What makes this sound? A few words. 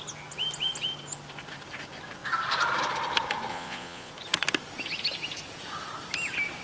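turkey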